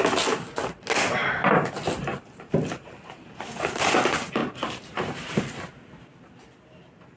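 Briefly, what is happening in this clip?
A knife cutting the seal on a small cardboard earbuds box, with the box and its packaging scraping and rustling as they are handled. The sounds come in irregular bursts.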